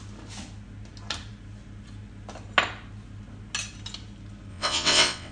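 Dishes and cutlery clinking and knocking as they are handled, in a few separate sharp clatters. The loudest comes about two and a half seconds in, with a quick cluster around four and a half seconds in, over a steady low hum.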